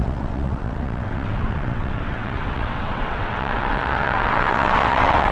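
Road and wind noise from a moving car: a steady low rumble, with a rushing hiss that swells louder from about four and a half seconds in.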